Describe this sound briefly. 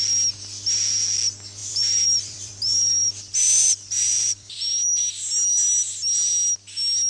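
Swiftlet calls played as a lure track to draw swiftlets into a bird house.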